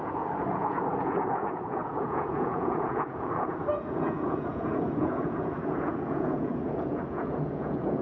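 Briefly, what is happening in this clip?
Train passing along the track: a steady, fairly loud noise of wheels on the rails with no break.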